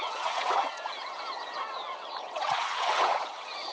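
A flock of birds calling over one another in short rising and falling cries, with a swell of rushing water about two and a half seconds in.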